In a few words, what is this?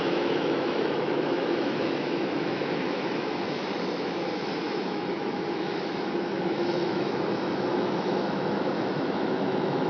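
jet engine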